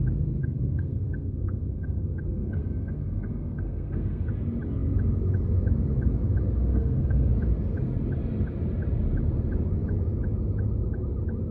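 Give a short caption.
Engine and road rumble heard inside a moving car, rising and falling, with a steady, fast ticking throughout.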